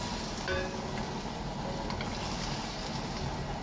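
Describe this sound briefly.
Frozen shrimp sizzling in hot oil in a frying pan, with a slotted spoon scraping and clicking against the pan as they are stirred.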